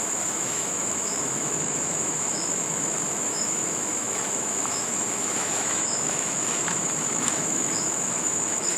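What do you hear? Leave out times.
Steady high-pitched chorus of crickets.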